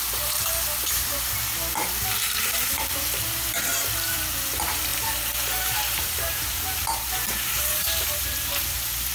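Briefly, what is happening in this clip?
Chicken pieces sizzling in hot oil in a pot as they are stirred and turned, with scattered sharp clicks and scrapes of the cooking utensil against the pot.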